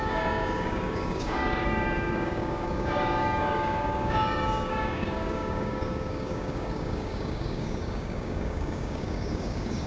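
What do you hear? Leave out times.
Bells ringing.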